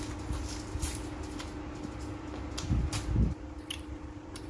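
Close-up eating sounds of a person chewing shrimp: scattered wet mouth clicks and smacks, with two low thumps about three seconds in, over a steady low hum.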